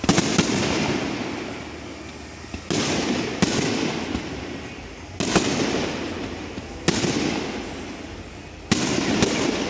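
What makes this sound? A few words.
fireworks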